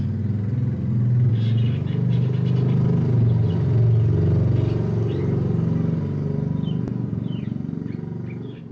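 A motor vehicle's engine running, loud and low, easing off about a second before the end, with short, high bird chirps over it now and then.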